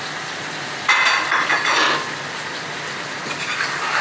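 Chicken and masala frying in a karahi with a steady sizzle. About a second in comes a second-long burst of clattering and scraping against the pan.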